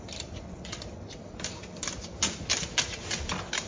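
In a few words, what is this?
cockatoo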